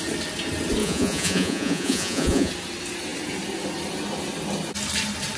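Water running and splashing as a wet Alaskan Malamute's thick coat is rinsed in a bathtub, a steady hiss with small splashes against the tub.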